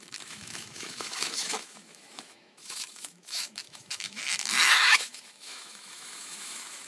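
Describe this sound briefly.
Plastic shrink-wrap being torn and peeled off a hardcover book.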